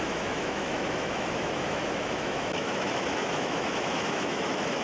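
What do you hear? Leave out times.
Steady rush of a mountain river's rapids and small cascades of spring water tumbling over rocks.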